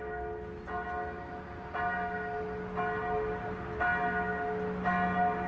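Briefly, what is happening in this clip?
Church bells ringing in the tower.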